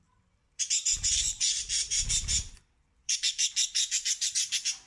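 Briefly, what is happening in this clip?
Pet budgerigars calling: scattered short chirps and squawks.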